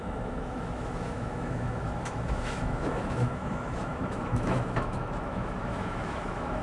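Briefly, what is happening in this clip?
Electric tram running along the track, heard from inside the driver's cab: a steady rumble of wheels on rails under a steady high hum, with a few sharp clicks as the wheels run over switches.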